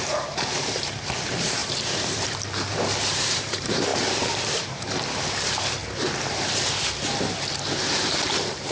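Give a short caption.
Wet laundry being swirled and turned by hand in a plastic washtub of soapy water: irregular sloshing and splashing, the clothes being agitated to work up a lather.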